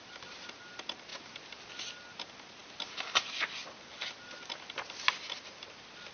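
Paper cards being handled and swapped by hand: scattered rustles and light taps, busiest in the middle as one card is put away and the next is raised.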